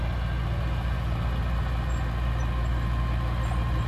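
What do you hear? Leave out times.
Komatsu D20P crawler bulldozer's diesel engine running steadily while the dozer pushes and grades soil.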